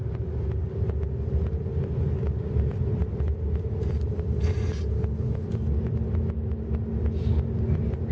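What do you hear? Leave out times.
A car's engine and road noise heard from inside the cabin while driving, a steady low rumble with a constant hum, and a few brief clicks.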